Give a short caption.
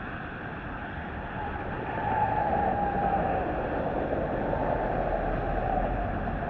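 Steady outdoor rumble of wind and road traffic.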